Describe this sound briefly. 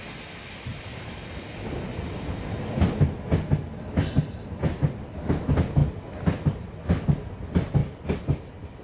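Steady rumble of a passing train.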